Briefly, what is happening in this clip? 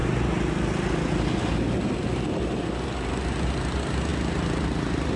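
Heavy diesel trucks climbing a steep grade, their engines working under load, with passing cars and motorbikes in steady roadside traffic.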